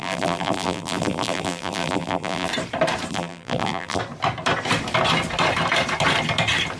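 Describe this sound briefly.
Screwdriver tightening the screws of a CPU heatsink in a Dell Precision T5600 workstation: a dense run of quick metallic clicks and scrapes as the screws are driven, broken by a few short pauses.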